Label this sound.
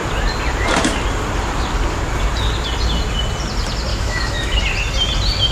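chirps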